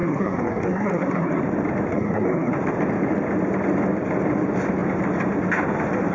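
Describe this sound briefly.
Steady cabin noise of an Airbus A319 in flight on approach to landing.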